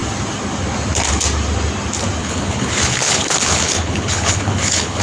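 Crisp rustling and crinkling of clothing being unfolded and handled, in short clusters about a second in, around three seconds, and again near the end.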